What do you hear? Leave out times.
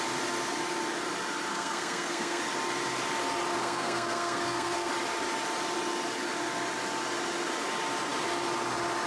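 Hoover Elite-style upright vacuum cleaner running on carpet.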